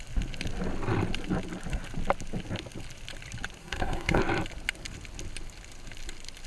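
Underwater sound picked up by the camera in shallow sea: a steady hiss with many scattered sharp clicks and crackles, and two louder watery swells about one and four seconds in.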